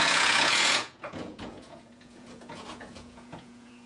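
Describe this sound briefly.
Cordless Makita driver running in five short bursts.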